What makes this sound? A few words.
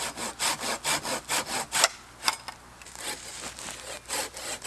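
hand saw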